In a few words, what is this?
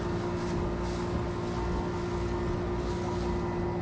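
outboard motor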